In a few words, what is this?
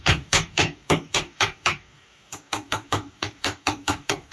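hammer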